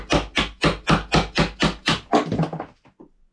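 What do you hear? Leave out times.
Hammer tapping a chisel into a wooden post and log wall.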